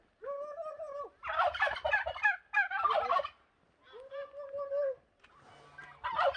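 Domestic turkeys gobbling: bursts of rapid rattling gobbles, the loudest about one and a half seconds in and again near the end, between two longer steady calls.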